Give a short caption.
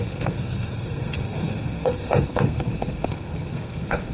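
Knife cutting ginger on a wooden cutting board.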